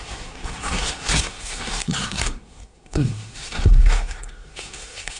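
A dried-out rumali roti, stiff and papery, rustling and crackling as it is handled and crumpled, with a dull thump about three and a half seconds in.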